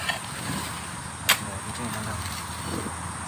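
A metal hoe chopping into hard, compacted soil: one sharp strike a little under one and a half seconds in.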